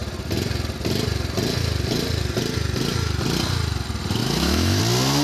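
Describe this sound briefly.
A Bajaj Pulsar 150's single-cylinder four-stroke engine idles, heard at the exhaust silencer.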